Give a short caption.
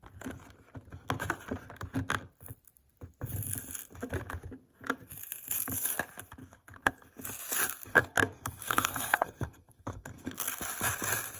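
Stiff plastic blister pack and cardboard backing card of a Hot Wheels toy car crackling and scraping as fingers grip and turn it, in irregular bursts with short pauses.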